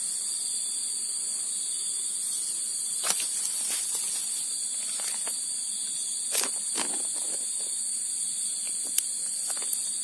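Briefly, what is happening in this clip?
Steady, high-pitched drone of an insect chorus.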